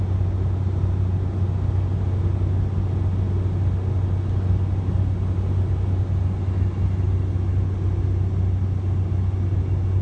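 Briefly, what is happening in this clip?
Jet airliner cabin noise during the climb after takeoff: the engines and rushing air make a constant deep drone that holds steady without change.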